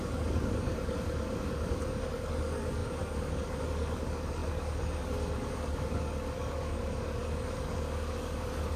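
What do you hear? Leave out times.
A small Rhine passenger ferry's engine runs steadily under way with a deep, even hum.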